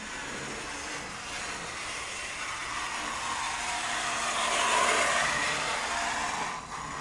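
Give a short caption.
Vintage 1950s Revell F7 model locomotive running fast at around 45% power: a rather noisy whir of its motor and gear drive with wheel noise on the rails.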